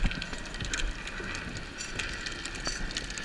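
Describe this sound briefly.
Wheels rolling fast over asphalt on a downhill run: a continuous rough rumble with a steady higher hum, broken by many scattered clicks and knocks.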